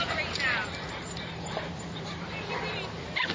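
A dog whines briefly and faintly near the start, then low outdoor background with a single short knock a little before the end.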